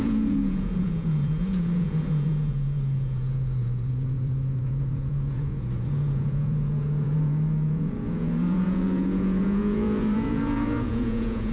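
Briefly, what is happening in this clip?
Honda Civic Type R EP3 race car's 2.0-litre four-cylinder engine, loud inside the stripped cabin, running hard through the gears at racing speed.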